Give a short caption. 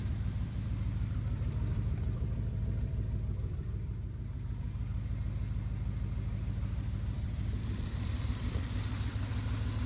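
1995 Dodge Ram 1500's engine idling steadily, heard up close in the engine bay.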